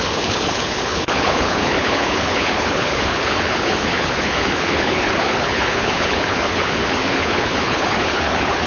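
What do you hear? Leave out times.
Steady rushing of water from an underground stream inside a limestone cave.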